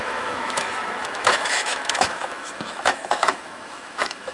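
Handling noise: a series of short, sharp clicks and knocks, the loudest about one and a half seconds in, as a cable plug is worked into the back of a Commodore 128.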